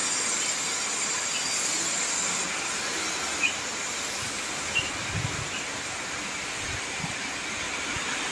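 Steady rushing noise with a few faint clicks and some short low thumps from about four and a half seconds in.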